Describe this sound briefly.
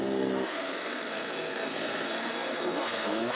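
Petrol two-stroke chainsaw cutting up felled birch trees, running hard under load.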